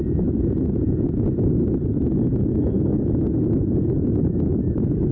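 Steady, even wind buffeting on the microphone, a low rumble with no break.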